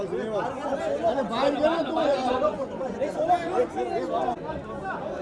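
Crowd chatter: many voices talking over one another at once, with no single speaker standing out.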